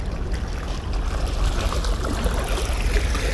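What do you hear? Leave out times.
Steady wind rumble on the microphone over water lapping at the shore.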